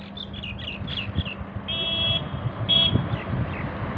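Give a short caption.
Small birds chirping in quick repeated notes, over a steady outdoor background rush.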